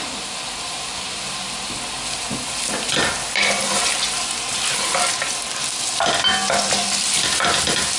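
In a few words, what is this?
frying onions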